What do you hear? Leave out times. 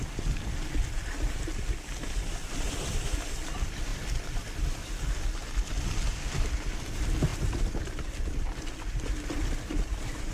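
Wind buffeting the microphone on a moving off-road enduro motorcycle, a rough, fluctuating rumble with the bike's running and the track noise mixed in underneath.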